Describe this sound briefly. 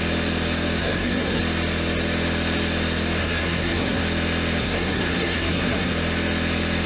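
Riding lawn tractor's engine running at a steady speed as the tractor is driven, a constant unchanging drone.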